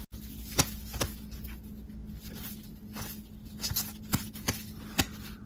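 Trading cards being handled and flipped through by hand: faint, irregular ticks and rustles of card stock sliding and tapping against each other, over a faint steady hum.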